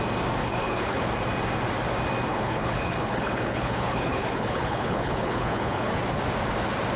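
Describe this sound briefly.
Steady rushing din of an airport apron.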